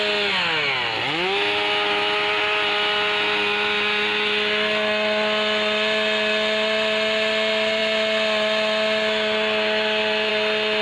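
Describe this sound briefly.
Two-stroke chainsaw running at high revs as it carves into a log.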